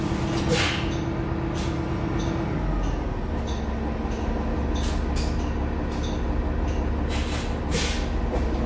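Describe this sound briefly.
Cummins L9 diesel engine of a 2021 Nova LFS transit bus running steadily under a faint, regular ticking.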